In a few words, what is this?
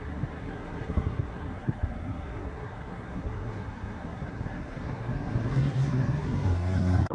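train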